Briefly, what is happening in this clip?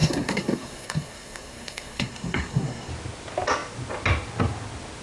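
Irregular clicks, taps and soft knocks of hands handling and flexing a worn-out, torn Adidas Neo sneaker, with a few duller thumps among them.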